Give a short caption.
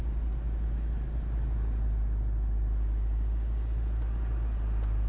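Toyota Prado 4WD driving along beach sand: a steady low rumble of engine, tyres and wind.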